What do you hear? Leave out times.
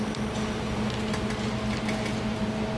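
A steady low machine hum with a few faint ticks.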